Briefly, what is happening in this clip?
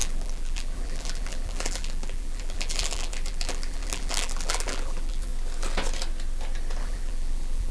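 Plastic and foil wrapping on a sealed trading-card box and pack being torn and crinkled by gloved hands. Faint crackling runs throughout.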